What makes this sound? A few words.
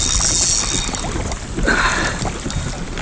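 wind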